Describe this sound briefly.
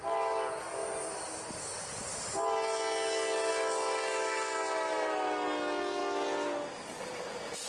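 A diesel freight locomotive's multi-chime horn sounds in several long blasts.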